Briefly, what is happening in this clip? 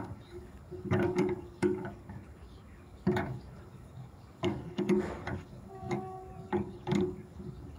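Steel spanner clicking and clinking against the brass nuts and studs of a transformer's low-tension bushings as the nuts are turned.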